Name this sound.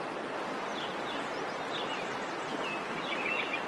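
waterfall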